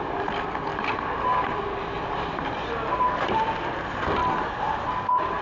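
Checkout-lane noise: several short beeps from a barcode scanner ringing up items, among knocks and clatter of goods being handled, over steady background noise of the store.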